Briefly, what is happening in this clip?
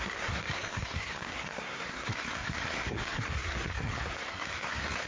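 Hail shower.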